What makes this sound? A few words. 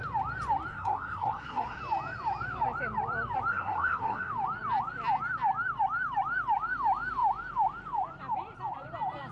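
ambulance siren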